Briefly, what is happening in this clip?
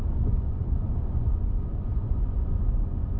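Steady road noise inside a car cruising at highway speed: low tyre and engine rumble with a few faint steady tones over it, unchanging throughout.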